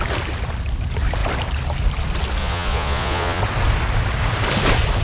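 Small waves washing onto a sandy beach: a steady hiss of water with a low rumble beneath it.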